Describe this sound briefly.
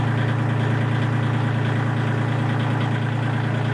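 Kubota L2501 compact tractor's three-cylinder diesel engine idling steadily, running to power the front loader's hydraulics.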